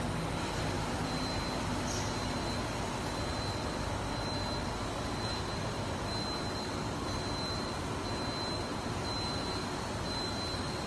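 Steady, even machinery noise of a five-screw 2000 mm cast stretch film extrusion line running at production speed, about 245 metres a minute, with a thin high whine that comes and goes.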